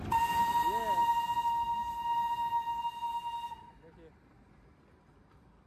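Darjeeling Himalayan Railway steam locomotive's whistle blown in one long, steady blast of about three and a half seconds, starting just under half a second in.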